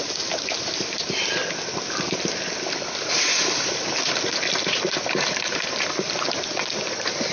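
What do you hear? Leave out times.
A pot of chicken in peanut butter sauce bubbling over a wood fire, hissing steadily, while a wooden spoon stirs it gently, with scattered sharp clicks and taps throughout.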